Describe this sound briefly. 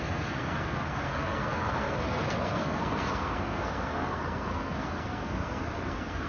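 Road traffic rumbling steadily.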